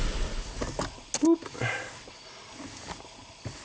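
2006 Suzuki Forenza's four-cylinder engine running with a steady low hum, then switched off within the first half second, its sound dying away quickly.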